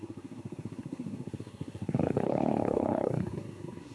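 Motorcycle engines idling with an even beat; about two seconds in, a motorcycle revs loudly for about a second as it pulls away, then the sound drops back to idling.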